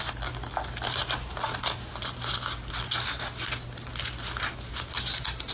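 Origami paper crackling and crinkling in the hands as folds in it are sunk and pressed, a scatter of short faint crackles, over a steady low hum.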